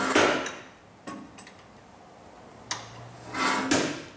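MEP-004A military diesel generator engine being turned over slowly by hand with a breaker bar on the crankshaft pulley. There are two broad rushes about three and a half seconds apart, with light clicks between them and a sharp knock near the end. The engine turns freely with compression and is not hydrolocked.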